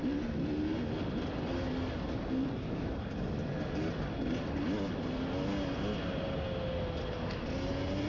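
2020 KTM 300 EXC single-cylinder two-stroke enduro motorcycle engine, its pitch rising and falling over and over as the throttle is worked on a trail ride, over a constant rough, noisy rumble.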